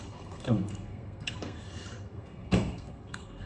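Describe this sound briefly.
Short non-word vocal sounds from a person over a low steady hum.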